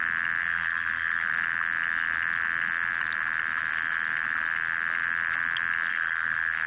Rubikiai lake, Lithuania, underwater listening
Hydrophone recording in Rubikiai lake.